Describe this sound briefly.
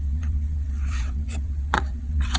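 Yu-Gi-Oh! trading cards being flipped through by hand: a few soft slides of card against card, with light snaps as each card is pulled off the stack.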